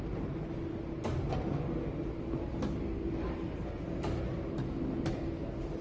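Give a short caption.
Quick, irregular sharp taps of chess pieces being set down on a board and a chess clock being pressed during a fast blitz game, about a dozen taps, over a steady low hum of room noise.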